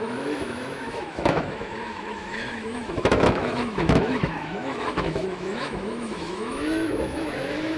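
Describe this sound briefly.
Turbodiesel drift car on a demonstration run: the engine revs up and down again and again while the tyres squeal and skid, with a high whine above it all.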